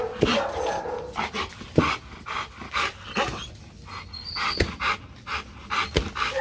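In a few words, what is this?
dog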